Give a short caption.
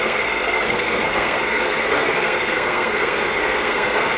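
Bridgeport milling machine running steadily as a half-inch end mill cuts a keyway along a shaft, with oil in the groove: the spindle hums and the cutter chews through the metal evenly, with no pauses.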